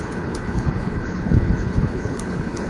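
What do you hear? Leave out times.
Barber's scissors snipping hair in short, irregular faint clicks over a steady background hum.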